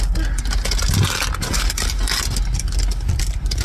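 Rustling, scraping and handling noises with a soft thump about a second in, as a window cover is fitted against a minivan's window from inside.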